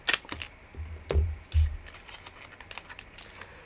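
Scissors snipping open a plastic trading card pack wrapper: a couple of sharp clicks with light crinkling, and low thumps from handling about one and a half seconds in.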